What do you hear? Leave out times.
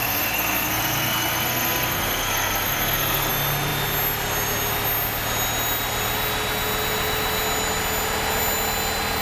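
Large radio-controlled EC135 model helicopter's turbine engine running on the ground, with its whine rising slowly and steadily as the main rotor turns and spins up.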